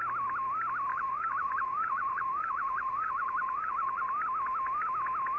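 MFSK colour picture transmission from a shortwave digital-mode broadcast, heard through an Icom IC-R8600 receiver: a single tone near 1 kHz that warbles continuously, jumping briefly higher in pitch several times a second.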